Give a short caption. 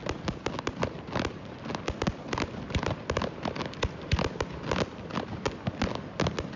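Aerial fireworks display: a dense, unbroken run of bangs and crackling as shells burst overhead.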